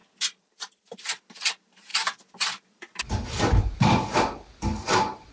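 Steel plastering trowel scraping wet multi-finish plaster across plasterboard in a quick run of short strokes. The strokes are faint at first and louder and fuller from about halfway through.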